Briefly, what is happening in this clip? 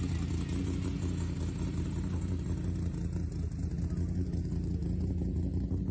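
Formula Offroad buggy's engine running steadily at idle, loud and deep, with no revving.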